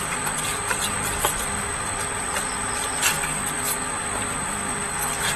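Spoon stirring thick chickpea-flour batter in a stainless steel bowl: scattered soft clicks and scrapes as it knocks and drags against the bowl, over a faint steady high-pitched whine and hiss.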